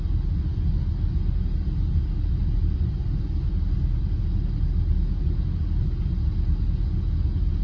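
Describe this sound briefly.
Car engine running with a steady, unchanging low rumble, nearly all of it deep bass, used as a monotone white-noise background.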